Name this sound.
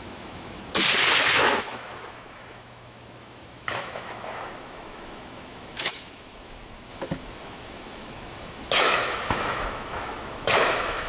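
rifle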